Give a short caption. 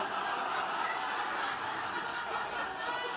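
Studio audience laughing, a long steady wave of laughter that follows a punchline.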